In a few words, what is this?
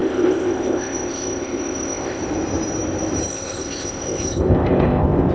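train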